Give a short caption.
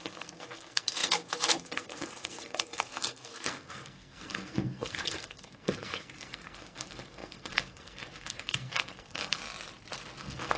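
A parcel being unwrapped by hand: packing tape ripped off a cardboard mailer, with irregular crinkling and rustling of cardboard and plastic packaging.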